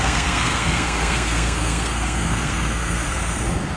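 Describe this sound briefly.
Heavy diesel goods trucks and a bus passing close on a hill road, a steady deep engine drone with tyre noise.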